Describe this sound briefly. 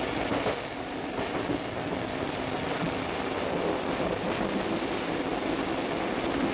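CityRail R set double-deck electric suburban train running, heard from inside the carriage: a continuous rumble of wheels on the rails with a few sharp knocks.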